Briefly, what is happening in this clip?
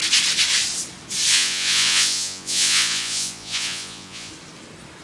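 Gloved fingers rubbing and scrubbing colour-remover mixture into damp hair at the scalp, as when shampooing.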